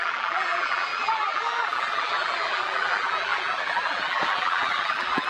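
Crowd of many voices talking and calling out at once, a steady din with no single voice standing out.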